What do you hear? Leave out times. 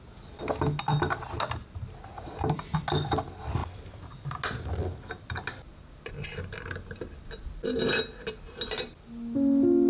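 Clicks and clinks of small hard parts being handled and worked.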